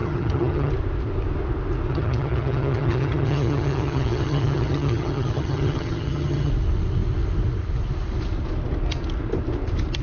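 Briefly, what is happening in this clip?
Steady wind noise on the microphone of a moving bicycle, with the hum of tyres rolling on a paved trail and a few brief clicks.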